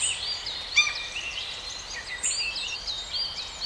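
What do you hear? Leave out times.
Several birds singing and calling together, with a rapid series of short, high, arched whistled notes and scattered chirps and sharper calls over a faint hiss.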